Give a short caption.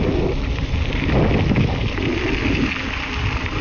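Wind buffeting the microphone.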